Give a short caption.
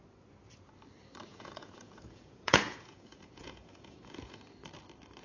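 Plastic Blu-ray case handled and snapped open.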